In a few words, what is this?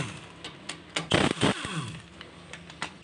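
power driver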